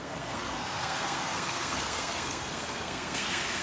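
Nissan Diesel Space Runner city bus pulling in alongside at low speed, its engine running and its tyres hissing on wet pavement. A brighter hiss rises near the end as it draws up.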